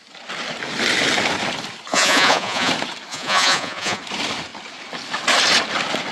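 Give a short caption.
A machete slashing and hacking through banana plants and brush, with leaves and stalks rustling and crackling as they are cut and handled.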